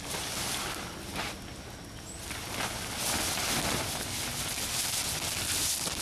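Nylon fabric of a Gazelle T4 pop-up hub tent rustling and swishing as its wall is pulled out by hand, louder from about halfway through, with footsteps on dry leaf litter.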